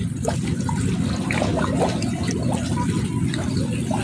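Sea water lapping and trickling, over a steady low rumble.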